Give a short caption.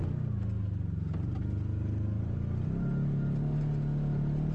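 Side-by-side UTV engine running under way.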